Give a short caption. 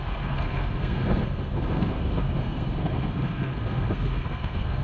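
Wind rushing over the microphone and road noise from a moving bicycle, a steady, loud rumble with a faint steady hum above it.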